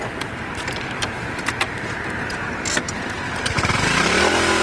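Motor scooter engine running at a low idle, then revved up near the end, its pitch rising and holding higher and louder as it pulls away.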